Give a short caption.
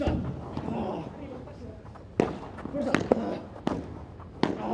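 A padel rally.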